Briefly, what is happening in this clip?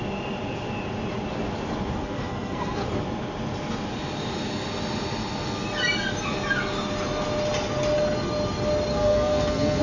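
A Renfe Cercanías electric commuter train pulls out along a tightly curved platform. The motor whine rises in pitch as it gathers speed, and the wheels squeal high on the sharp curve.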